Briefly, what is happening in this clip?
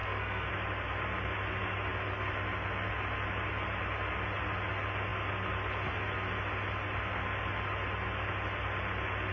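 Steady radio static hiss with a low hum and a faint constant tone, from an open air-to-ground radio channel between transmissions, cut off above the voice band.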